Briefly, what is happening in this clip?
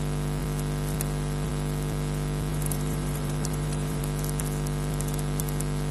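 Steady electrical hum and buzz on a nest camera's audio line, with faint scattered crackles and ticks over it.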